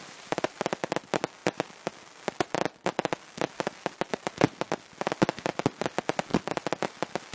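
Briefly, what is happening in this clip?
Fireworks going off.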